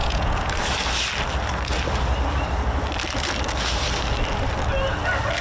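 Chickens calling with short, scattered squawks over a steady low rumble, with loud rustling noise now and then.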